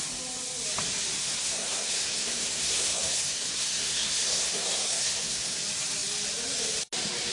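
Steady hiss of a large building's background noise, with faint distant voices under it; the sound cuts out for an instant near the end.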